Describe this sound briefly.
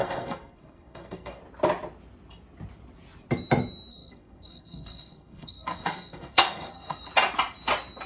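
Kitchenware being handled at a sink and counter: a series of clatters and knocks, with several ringing clinks of glass or metal in the later half.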